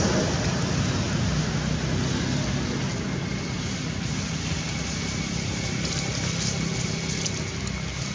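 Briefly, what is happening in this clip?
Steady low rumble and hiss of outdoor background noise.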